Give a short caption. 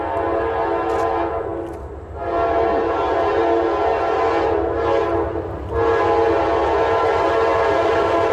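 A train's locomotive air horn sounding four blasts.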